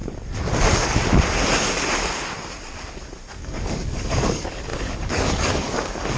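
Skis hissing and scraping through chopped-up powder snow, swelling in waves through a series of turns, with wind noise on the microphone and a low thump about a second in.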